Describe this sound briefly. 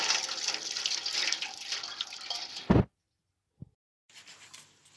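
A stream of tap water pouring over a raw whole chicken as it is rinsed by hand, splashing into a steel basin, the splashing swelling and easing as the bird is turned.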